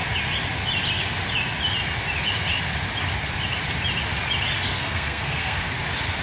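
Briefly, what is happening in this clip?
Freight train of tank cars and open-top hopper cars rolling past, a steady low rumble of wheels on rail.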